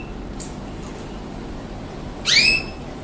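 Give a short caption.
Domestic canary calling: a couple of faint short chirps.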